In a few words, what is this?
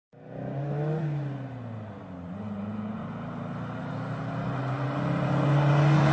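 car engine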